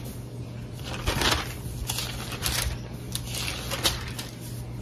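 Bible pages being leafed through to find a passage: a series of soft paper rustles and flicks, over a faint steady low hum.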